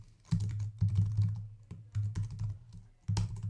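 Typing on a computer keyboard: several quick runs of key clicks with short pauses between them.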